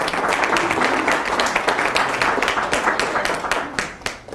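Audience applauding with many individual hand claps, dying away about four and a half seconds in.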